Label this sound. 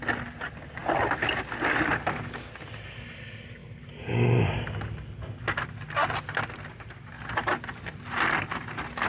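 toy packaging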